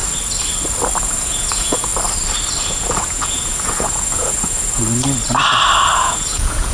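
A steady high-pitched drone of insects, with faint gulps and clicks as a hiker drinks from a plastic bottle, and a short breathy burst about five and a half seconds in.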